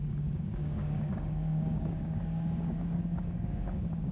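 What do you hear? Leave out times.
Mazda MX-5 NC's four-cylinder engine pulling hard at track speed, its note climbing in several long stretches, under heavy wind buffeting on the microphone in the open-top cockpit.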